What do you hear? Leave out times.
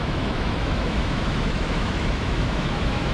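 Steady, loud rushing of a large waterfall close by, Niagara's Bridal Veil Falls, an unbroken noise with no let-up.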